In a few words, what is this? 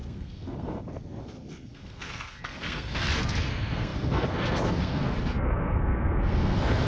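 skiing wind noise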